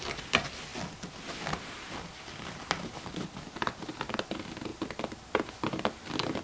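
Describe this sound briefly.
Fingernails scratching and picking at fabric couch upholstery in quick, irregular strokes, a lure noise for a kitten to pounce at.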